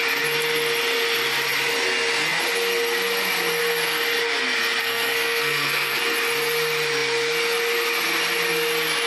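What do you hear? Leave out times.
2005 Bissell PowerTrak Revolution upright vacuum cleaner running steadily on carpet: a constant high motor whine over rushing air, with a lower hum that wavers slowly. The vacuum has been repaired and now runs.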